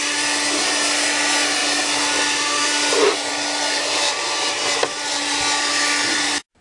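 Handheld hair dryer running steadily, blowing warm air over wet epoxy and carbon fibre to speed the cure: a rush of air with a steady hum under it. It cuts off abruptly near the end.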